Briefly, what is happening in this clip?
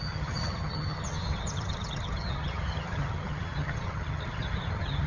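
Wind buffeting the microphone in irregular low gusts.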